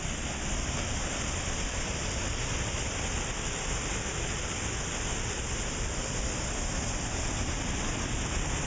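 Waterfall: water pouring over a rock ledge and falling into the gorge below, a steady, unbroken rush.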